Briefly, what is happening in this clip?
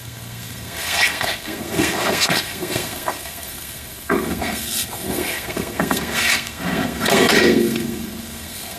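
Irregular metal clinks and knocks of tools and bolts against a tractor's cast-iron rear housing as a transmission mounting plate is bolted up and tightened.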